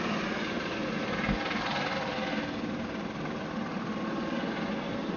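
Helicopter coming in low to land, its rotor and engine running steadily.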